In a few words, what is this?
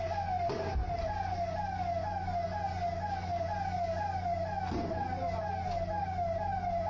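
fire engine siren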